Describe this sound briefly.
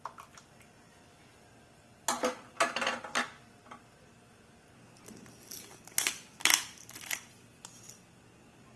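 Kitchen handling sounds: three clusters of short clicks and scrapes.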